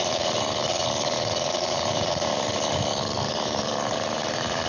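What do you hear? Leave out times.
Husqvarna 390 XP two-stroke chainsaw running at a distance while bucking logs, its pitch shifting several times as it works.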